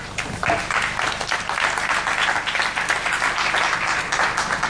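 An audience clapping for about five seconds, a dense patter of many hands that starts under half a second in and dies away near the end.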